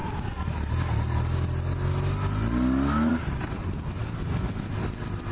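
BMW R1100RS boxer twin engine accelerating, its pitch rising for about two seconds and then dropping abruptly at a gear change, before running on steadily.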